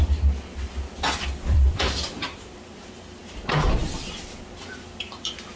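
Kitchen handling noises: low thuds in the first two seconds, two sharp clicks, then a heavier clunk about four seconds in, like a door or cupboard being shut.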